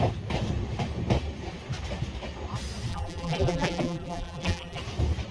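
Passenger express train running, heard from aboard a coach: a steady rumble with the wheels' clickety-clack of irregular clicks and knocks over the rail joints.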